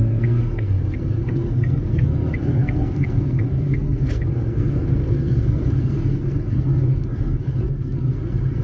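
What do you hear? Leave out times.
Steady low engine and road rumble heard inside a moving car's cabin.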